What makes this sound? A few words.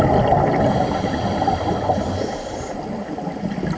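scuba bubbles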